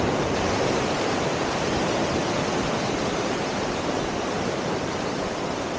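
Waterfall rushing: a steady, dense hiss of falling water that eases slightly near the end.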